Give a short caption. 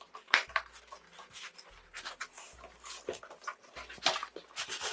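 Cardboard soundbar box being opened: a taped end flap peeled back.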